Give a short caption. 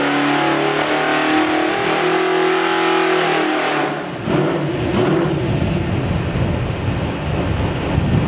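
A 363 cubic inch small-block Ford stroker V8 with solid roller lifters and stack EFI running on an engine dyno, heard outside through the dyno cell's tall exhaust stacks, its pitch stepping up and down as it is revved.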